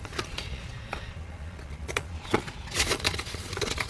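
Paper banknotes and a paper cash envelope being handled: soft rustling and crinkling with scattered light clicks, busier in the second half, over a faint steady hum.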